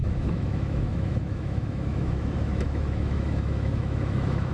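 Mitsubishi Lancer Evolution X's turbocharged four-cylinder engine and road noise, heard from inside the cabin while the car drives steadily on the highway. It is a steady low rumble with no revving.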